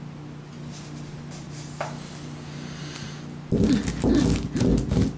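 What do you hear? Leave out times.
Handling noise.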